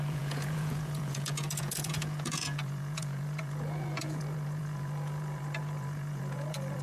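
A steady low electric hum on the fishing boat, with a quick run of clicks and light rattles about one to two and a half seconds in as the angler handles the fish and tackle, then a few scattered ticks.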